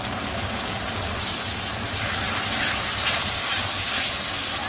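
Spiced onion-tomato masala sizzling in a kadhai while a metal spatula stirs it. The hissing sizzle grows louder about one and a half seconds in.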